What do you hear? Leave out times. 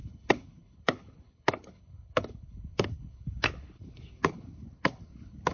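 Axe chopping into a fallen tree trunk.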